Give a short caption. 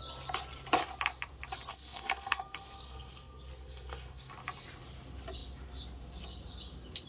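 Irregular scrapes and knocks of a shovel working a sand pile, with birds chirping and a low steady hum underneath.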